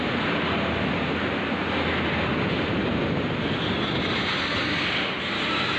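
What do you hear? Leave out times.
Steady, loud engine rumble and noise as a coach bus drives slowly up the steel loading ramp into a ferry's car deck.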